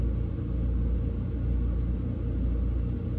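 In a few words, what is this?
rumble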